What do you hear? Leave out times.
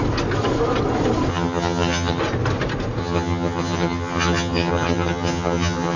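Small narrow-gauge steam locomotive under way, heard from just behind its cab: steady running noise with wheels clattering over the rails.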